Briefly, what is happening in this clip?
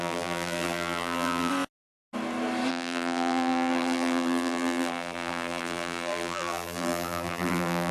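Race cars climbing a tight mountain road one after another, their engines revving hard, rising and falling in pitch through gear shifts and corners. The sound breaks off abruptly at several cuts between cars.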